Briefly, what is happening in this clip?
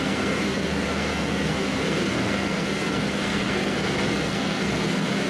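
Steady cabin noise of a Boeing 777-200ER taxiing, with engines at idle and cabin air rushing. A low hum and faint high whine tones hold steady throughout.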